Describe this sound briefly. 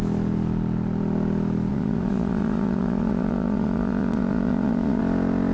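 KTM 1290 Super Duke R's V-twin engine under hard acceleration.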